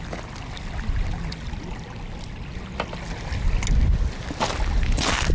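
Small waves lapping on a shingle and shell shore, with a low wind rumble and a few light clicks. Near the end comes a loud, brief rustling crunch of handling as the rod is set down.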